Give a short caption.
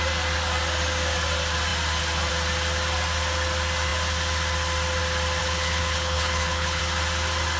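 A fire truck's diesel engine running steadily: a constant, loud low drone with a few faint steady tones above it.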